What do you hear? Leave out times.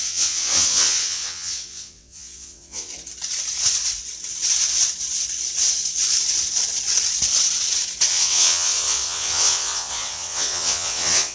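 Aluminium foil crackling and crinkling as it is pulled from the roll and crumpled and folded around a cut of seasoned beef.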